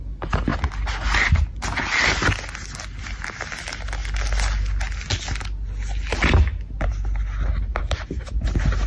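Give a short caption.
White cardboard packaging and its paper-wrapped contents being handled by hand: irregular rustles with a few sharp taps.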